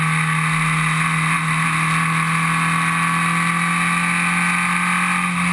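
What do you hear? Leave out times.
Formula Vee race car's air-cooled Volkswagen 1200 cc flat-four engine at racing revs, heard from the cockpit.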